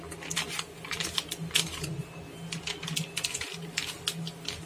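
Tissue paper crinkling and crackling as hands handle and press it around a block of barfi, a string of irregular sharp little clicks over a faint steady hum.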